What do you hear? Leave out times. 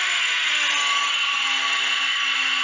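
Small DC motor driving a flywheel and geared DC generator, running with a steady whine.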